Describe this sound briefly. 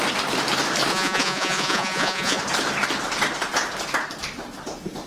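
Audience applauding.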